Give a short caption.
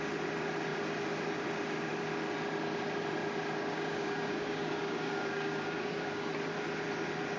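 TYM T25 compact tractor's diesel engine running steadily at full throttle, driving a loader-mounted hydraulic post-hole auger as it bores into the ground without bogging.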